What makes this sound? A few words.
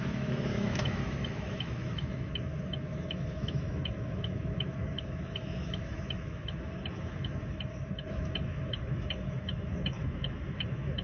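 car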